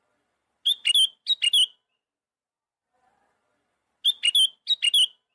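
Sooty-headed bulbul (kutilang) calling, loud and sharp: two quick phrases of about four short notes each, the first about half a second in and the second a few seconds later.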